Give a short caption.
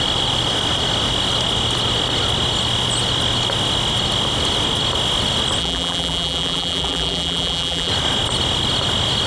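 Crickets trilling in a steady, continuous high-pitched chorus, with a few faint ticks.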